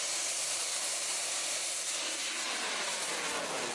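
Bang fai, a homemade black-powder festival rocket, firing off its launch tower: the motor gives a loud, steady hissing rush as it climbs, easing a little in the second half.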